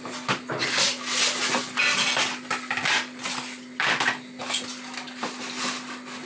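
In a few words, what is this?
panel handling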